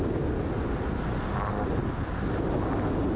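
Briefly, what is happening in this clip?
Wind buffeting the camera microphone on a moving car: a loud, steady low rumble.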